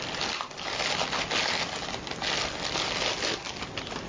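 Clear plastic bag crinkling in the hands as a cable is worked out of it, in irregular rustles that die down near the end.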